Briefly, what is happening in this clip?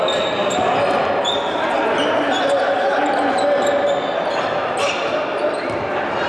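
Live sound of a basketball game in a large gym: indistinct voices echoing in the hall, a basketball dribbled on the hardwood court, and many short high squeaks of sneakers on the floor.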